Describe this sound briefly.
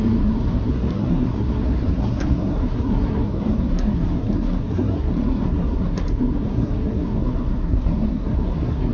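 Ford Ranger Raptor's twin-turbo V6 running steadily on the move.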